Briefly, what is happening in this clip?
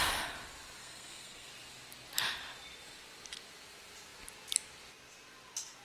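A woman sighs heavily: a short sigh that falls in pitch.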